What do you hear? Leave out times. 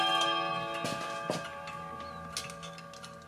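Wall clock's metal gong rods ringing.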